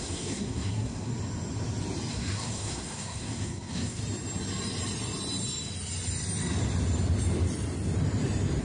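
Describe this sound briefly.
Double-stack intermodal container train rolling past at close range: a steady rumble of steel wheels on rail, with a high, wavering wheel squeal above it and scattered clicks as wheels cross rail joints.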